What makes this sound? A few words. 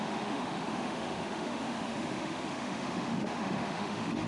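road traffic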